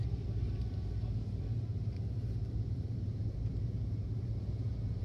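Steady low rumble of an Airbus A330-300 taxiing after landing, heard from inside the passenger cabin, with faint high whining tones that fade out about half a second in and return near the end.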